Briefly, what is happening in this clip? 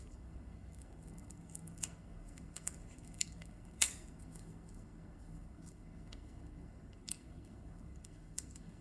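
Scattered small clicks and light rustles of paper packaging being handled.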